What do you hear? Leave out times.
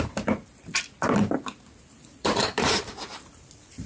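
Hand work on model scenery material.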